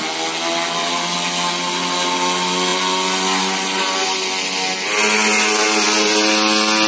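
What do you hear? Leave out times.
Brushless motors with propellers on a wire-riding model 'air train' whining under radio-control throttle.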